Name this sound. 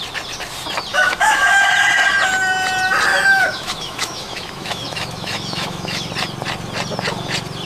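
rooster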